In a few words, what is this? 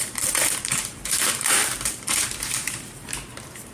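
card pack wrapper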